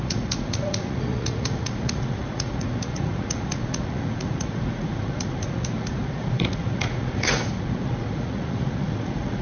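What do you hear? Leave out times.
Steel scissors tapping on a half-boiled egg's shell to crack it.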